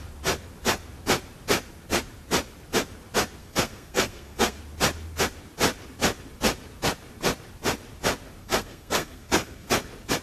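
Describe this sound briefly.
Breath of fire (kapalabhati pumping breath).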